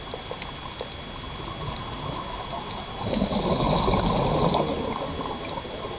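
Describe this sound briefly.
A scuba diver breathing slowly through a regulator underwater.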